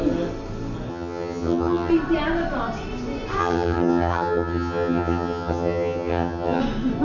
Linz, Österreich - hilde's treff
hilde's treff, rudolfstr. 24, 4040 linz